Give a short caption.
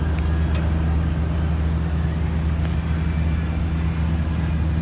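Steady low mechanical hum of a running motor, with a few faint clicks.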